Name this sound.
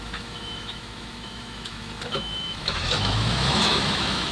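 reverse alarm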